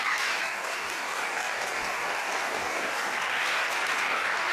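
A large audience applauding, a steady dense clapping that starts all at once and keeps up.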